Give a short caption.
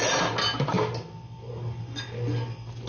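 Kitchenware being handled as a colander and blender jar are moved about.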